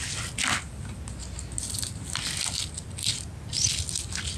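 Large purple slime being pushed and gathered together by hand on a glass tabletop, its thin stretched sheet tearing and folding with faint, scattered crackles.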